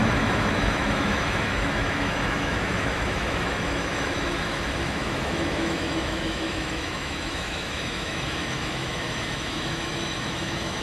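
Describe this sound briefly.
Passenger train with three WAG-7 electric banking locomotives at its rear running away over the track.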